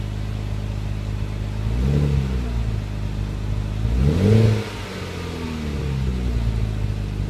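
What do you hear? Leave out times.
2013 Jeep Wrangler Unlimited's 3.6-litre V6 exhaust, running through a Magnaflow 12226 muffler with a Dynomax 24125 in place of the factory resonator. It idles steadily with a couple of light blips.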